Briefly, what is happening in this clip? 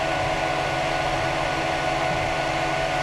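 A 3D printer running, its cooling fans giving a steady whir: an even hiss with a constant hum and a few steady tones.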